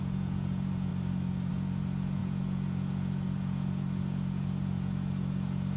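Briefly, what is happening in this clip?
Small outboard motor driving a canoe, running steadily at constant throttle with an even, low drone.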